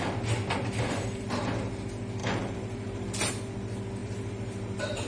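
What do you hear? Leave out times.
Scattered clanks and knocks of a steel cooking pot and utensils on a gas range's metal grate.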